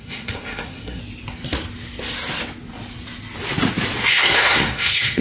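Foam model-plane parts and the styrofoam packaging rubbing and rustling as a part is lifted out of the box, soft at first, then loud rustling for about a second and a half, starting about three and a half seconds in.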